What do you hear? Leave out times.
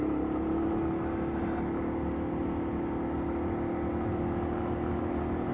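Yamaha TW200's single-cylinder four-stroke engine running under way.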